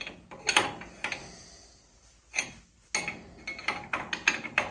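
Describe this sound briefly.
An 11/16 wrench clicking and clinking against steel hydraulic hose fittings as they are snugged, in two runs of quick metallic taps.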